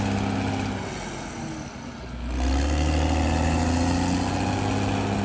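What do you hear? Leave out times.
Caterpillar D6R XL bulldozer's diesel engine working, its note sagging and climbing back several times as the machine loads and unloads.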